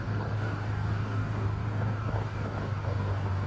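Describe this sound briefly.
Vehicles driving slowly along a gravel road.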